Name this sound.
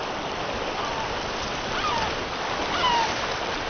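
surf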